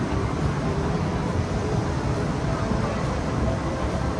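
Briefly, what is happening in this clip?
Busy city street ambience: a steady wash of road traffic with the voices of passers-by mixed in.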